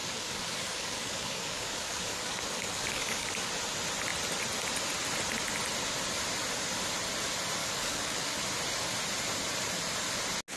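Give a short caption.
Waterfall cascading over rock.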